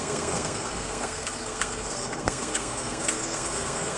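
Lorry engine idling steadily, with a few light clicks and taps over it.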